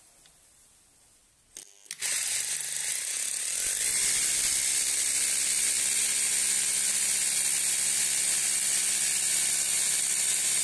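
Katana HD 6100F SDS-plus rotary hammer starting up about two seconds in and boring into hardened concrete, running in hammer-drill mode. It gets louder about four seconds in, then runs steadily.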